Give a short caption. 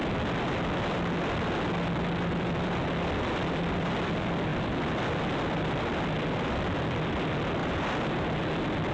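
RC model airplane's motor and propeller running at high power, heard from a camera mounted on the plane: a steady drone that wavers slightly in pitch, over loud wind rush on the microphone. It starts abruptly at the hand launch.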